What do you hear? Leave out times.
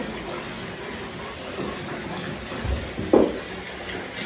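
Bathtub filling from the tap: a steady rush of running water.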